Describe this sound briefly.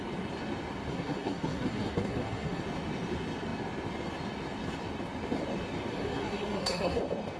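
Indian Railways express passenger coaches running steadily past on the adjacent track, the noise of wheels on rail continuing throughout.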